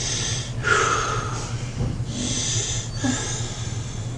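A man breathing heavily and audibly into the microphone: about five long, hissing breaths in and out, over a steady low hum.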